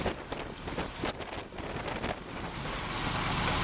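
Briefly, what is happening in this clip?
Boat engine running under wind buffeting the microphone, with water rushing and splashing along the hull.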